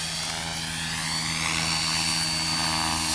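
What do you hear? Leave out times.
Align T-Rex radio-controlled helicopter in fast flight: a steady high buzzing whine from its motor and rotors, like a bumblebee.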